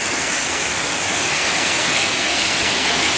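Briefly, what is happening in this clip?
Mountain waterfall plunging down a cliff face: a steady, dense rush of falling water and spray that grows gradually louder as it is approached.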